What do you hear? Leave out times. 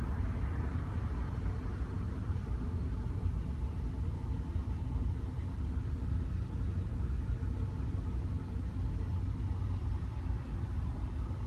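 Steady low rumble of outdoor city street noise, with vehicle traffic sounding in the background.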